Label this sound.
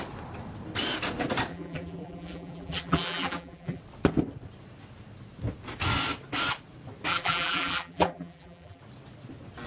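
drill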